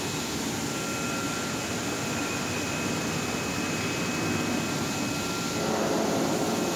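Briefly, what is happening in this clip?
Industrial heavy-component washing machine running.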